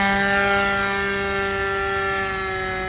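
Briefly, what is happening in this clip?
Radio-controlled model airplane's engine heard in flight.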